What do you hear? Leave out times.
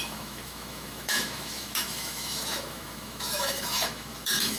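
Metal spatula clinking and scraping against a steel wok while stirring simmering chicken adobo.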